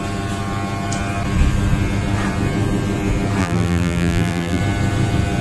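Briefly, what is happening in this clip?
Electric hair clippers running with a steady hum while cutting short hair over a comb.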